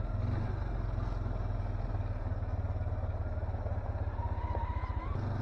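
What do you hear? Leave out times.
ATV engine running steadily as it is ridden down a rough dirt trail.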